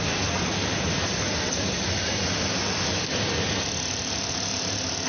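Steady din of industrial sewing machines and their motors running on a garment factory floor, a constant whirring noise with a low hum.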